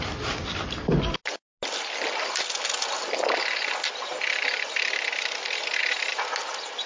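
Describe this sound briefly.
Scraping and rubbing on a scooter's metal brake drum as old residue is cleaned off it by hand.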